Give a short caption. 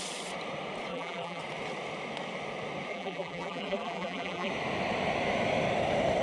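Water poured into a hot pot of cherry tomatoes frying in oil on a backpacking gas canister stove.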